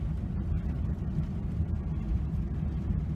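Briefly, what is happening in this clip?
A vehicle driving along a road: a steady low rumble of engine and tyre noise that does not change.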